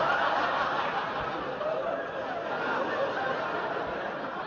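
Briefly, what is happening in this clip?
Sitcom audience laughter.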